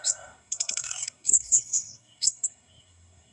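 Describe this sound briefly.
Orange-headed thrush singing in bouts of fast, varied, high-pitched phrases separated by short pauses.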